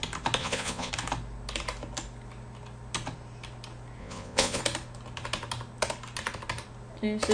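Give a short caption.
Typing on a computer keyboard.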